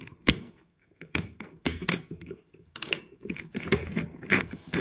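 Irregular clicks, snips and knocks as scissors and fingers work at a plastic office-chair caster wheel, cutting and pulling out hair wound around its axle. The clicks come thicker in the second half.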